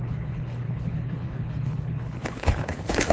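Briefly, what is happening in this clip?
Frozen breaded chicken tenders being tipped out and spread across a parchment-lined baking sheet: paper crinkling and pieces clattering.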